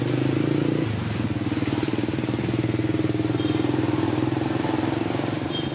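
A small engine running at a steady idle with an even hum, its pitch settling slightly lower about a second in. Two brief high chirps sound over it, a little past halfway and near the end.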